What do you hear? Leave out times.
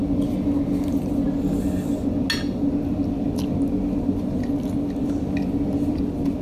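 A steady low hum throughout, under faint small squishes and clicks of a plastic-gloved hand working rice and fish on a plate.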